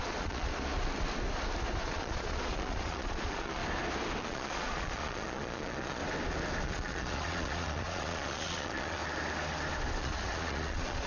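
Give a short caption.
Aprilia RS250's two-stroke V-twin engine running on the move, its pitch rising and falling as the rider works the throttle, under heavy wind rush and rumble on the bike-mounted microphone.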